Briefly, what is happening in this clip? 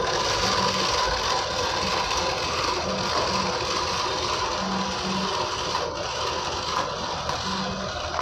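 Small electric motor and gearbox of a homemade RC dump truck running steadily as it drives over dirt and gravel.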